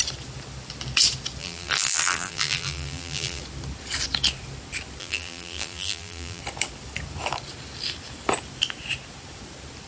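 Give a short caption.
Small plastic Vaseline pots being handled and opened.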